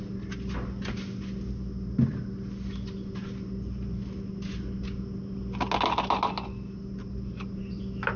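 Small plastic clicks and rattles as the oil funnel and filler cap are handled, with one sharp knock about one and a half seconds in, over a steady low hum.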